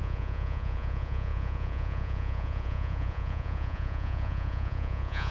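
Semi truck's diesel engine running steadily, heard from inside the cab as a constant low drone.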